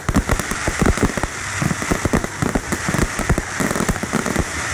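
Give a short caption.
Fireworks finale: shells bursting in a continuous, rapid barrage of bangs over a dense crackle.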